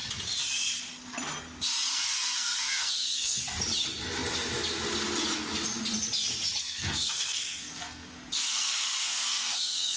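Automatic snap hook milling and bending machine running through its cycle: milling cutters whining and screeching on the metal with a pitch that bends up and down, over a steady mechanical clatter. Twice, about seven seconds apart, a loud hissing rush lasts about a second and a half as the cycle repeats.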